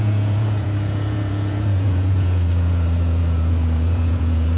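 Side-by-side off-road vehicle's engine running steadily under way, heard from inside the cab, with its pitch dropping slightly and getting a little louder about two seconds in.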